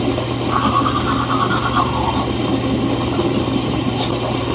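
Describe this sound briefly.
Bathroom sink tap running steadily into the basin during toothbrushing, with a steady low hum underneath.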